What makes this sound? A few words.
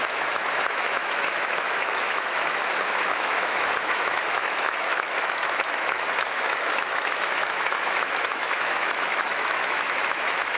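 audience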